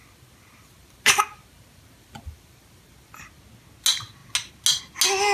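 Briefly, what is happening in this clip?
A baby's voice in a held, wavering coo early on, with a short squeal later. Over it come quick runs of sharp plastic clacks from small toy balls knocked together.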